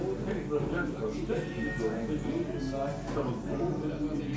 haus becker, möwenstr. 15, 42281 wuppertal
Wuppertal, Germany